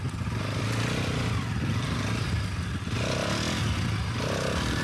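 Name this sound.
motorcycle engine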